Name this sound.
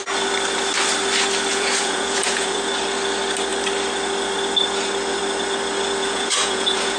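kitchen utensils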